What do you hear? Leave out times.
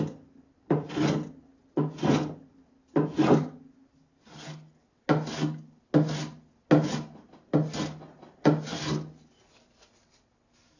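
Metal hand plane shaving a pear wood blank.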